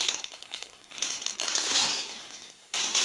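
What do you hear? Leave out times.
Clear plastic bag crinkling and rustling as it is handled, a soft toy packed inside it.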